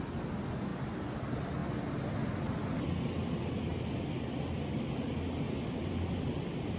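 Steady rush of a stream pouring through a narrow sandstone gorge into a swirling pothole. The tone shifts slightly about two and a half seconds in.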